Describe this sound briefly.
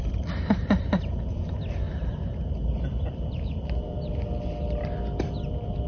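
Chicks peeping.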